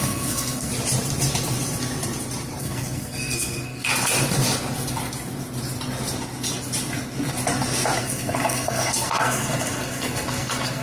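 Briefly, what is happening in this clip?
A dog eating raw chicken from a stainless steel bowl: irregular chewing and licking with the metal bowl clinking and knocking on the tile floor.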